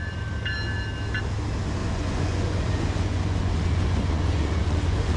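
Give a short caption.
Freight train rolling past.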